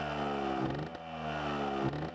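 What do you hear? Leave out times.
Scorpa trials bike's two-stroke engine running on full choke while the throttle is blipped over and over.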